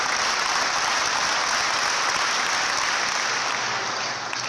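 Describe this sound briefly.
Audience applauding.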